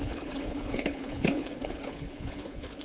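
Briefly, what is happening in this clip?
Mountain bike ridden over a dirt trail: a steady rumble of tyres and wind on the microphone with a constant hum for most of the stretch.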